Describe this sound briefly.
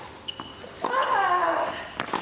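Tennis rally on a hard court.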